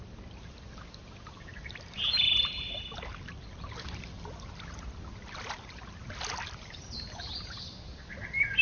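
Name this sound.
songbird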